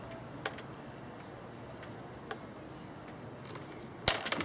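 Wire cutters snipping through insulated cable: a quick cluster of sharp clicks a little over four seconds in, over a low steady background with a few faint ticks.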